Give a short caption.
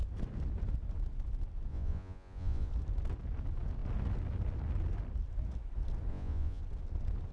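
Strong coastal wind of about 30–40 mph buffeting the camera microphone: a heavy low rumble that surges and dips in gusts.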